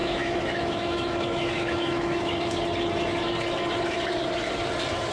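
Commercial gas wok range running in a restaurant kitchen: a steady rushing noise with a constant hum.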